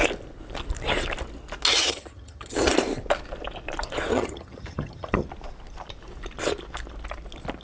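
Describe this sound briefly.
Close-up eating sounds of someone biting into and chewing a pork knuckle: a dense, irregular run of short wet mouth clicks and bites.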